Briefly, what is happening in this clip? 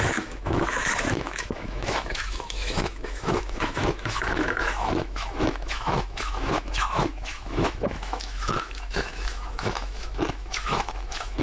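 Shaved ice being crunched and chewed close to a clip-on microphone: a steady, dense run of crisp crunches.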